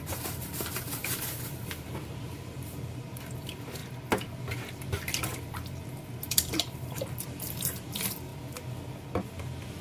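Peeled raw prawns being rubbed and squeezed by hand in water in a metal tray in a stainless steel sink, washed with salt and potato starch: wet squishing, dripping and splashing, with a few sharper slaps and knocks, the loudest about four, six and a half and nine seconds in.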